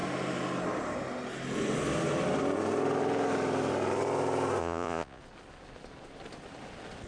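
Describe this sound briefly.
Four-wheel-drive engine revving up and down as it is driven over soft sand dunes, the pitch climbing and falling with the throttle.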